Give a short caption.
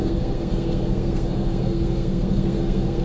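KiHa 182-500 railcar's DML30HSJ twelve-cylinder direct-injection diesel engine working under power as the train accelerates in torque-converter drive, heard from inside the passenger cabin.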